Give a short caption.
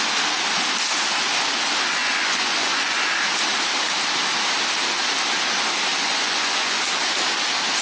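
Steady rushing of a stream, with a few scattered clicks.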